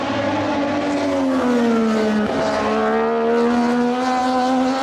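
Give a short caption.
Moto2 racing motorcycles with Triumph 765 cc three-cylinder engines lapping past at race pace, several heard at once. Their engine notes fall in steps as they downshift into the corner and rise again as they accelerate through the gears on the way out.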